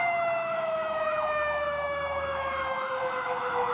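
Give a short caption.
Fire engine sirens wailing and yelping together as the engine approaches.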